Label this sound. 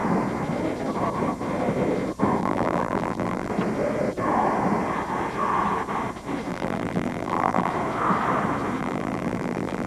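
cheerleaders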